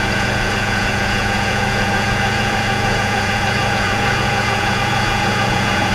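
Gyrocopter engine idling steadily, a low even hum heard from the open cockpit.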